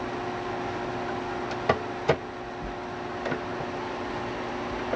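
Small knocks and clicks of hands working on wiring and fittings behind a panel, with two sharper clicks about two seconds in and fainter ones later, over a steady hum.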